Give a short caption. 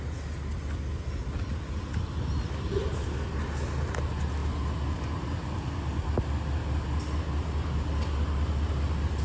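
Diesel freight locomotive running steadily with a deep, pulsing drone that swells and fades slightly.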